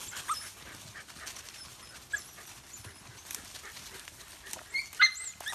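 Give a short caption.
Shetland sheepdogs running through dry leaf litter, the leaves rustling under their paws with a few sharper sounds.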